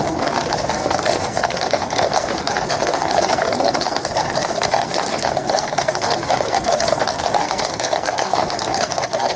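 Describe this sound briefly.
Many horses' shod hooves of a mounted Household Cavalry troop clip-clopping on the road as they ride past.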